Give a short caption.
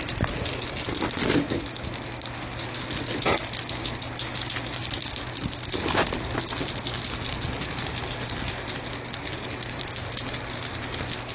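A guinea pig scampering about its cage, its feet pattering irregularly on fleece bedding and hay, with rustling of hay over a steady low hum.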